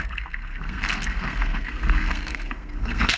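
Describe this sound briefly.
Wind buffeting a microphone mounted on a radio-controlled model trimaran, over the rush and hiss of water and spray streaming past the hull as it sails fast in strong gusts, with frequent sharp splashes.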